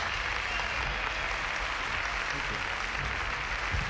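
Large concert audience applauding steadily in a hall, just after a live rock and roll number has ended.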